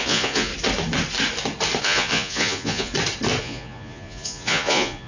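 A deck of oracle cards being shuffled by hand: a quick run of card flicks and clicks for about three and a half seconds, then two more near the end.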